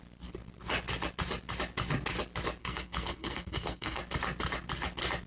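A deck of tarot cards shuffled in the hands: a fast, even run of faint card clicks, about five or six a second, starting about half a second in.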